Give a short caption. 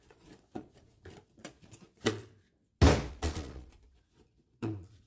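A string of knocks and clunks from tools and sheet metal being handled.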